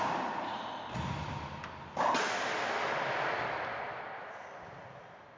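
Ball strikes during a squash-court rally: two sharp hits about two seconds apart, each ringing out and fading slowly in the echoing court.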